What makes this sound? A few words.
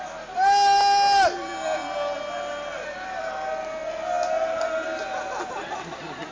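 car horn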